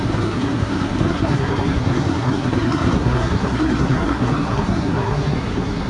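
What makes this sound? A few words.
diesel engine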